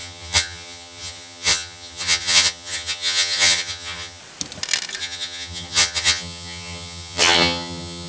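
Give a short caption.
Metal wire shelf clinking and rattling against a metal cabinet frame and angle brackets as it is worked into place: a string of light clicks and taps.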